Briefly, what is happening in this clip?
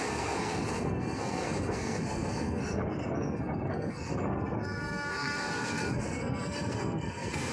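Vaigai Express LHB passenger coaches running past at speed on the adjacent track: a loud, steady rail rumble with clickety-clack of wheels over the rail joints.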